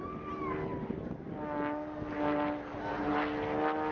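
Extra 300S aerobatic plane's propeller engine droning steadily, its pitch sliding slowly up and down as it manoeuvres.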